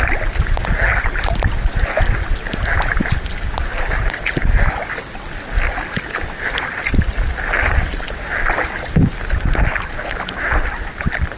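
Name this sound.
kayak paddling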